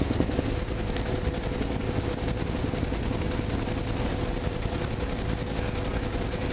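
Helicopter in flight heard from inside the cabin: a steady drone of rotor and engine with a faint steady whine above it.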